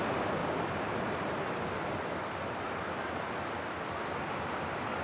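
Sea waves breaking and washing in foam over the stone steps of the shore, a steady rush of surf, with strong wind buffeting the microphone.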